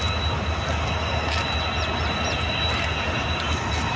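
Diesel locomotive engine running with a steady low rumble. Three short high chirps come about halfway through.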